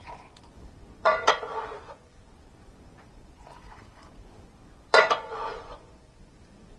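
A metal utensil clinking against a cooking pot: two sharp ringing strikes, one about a second in and one about five seconds in, with a few fainter clinks between.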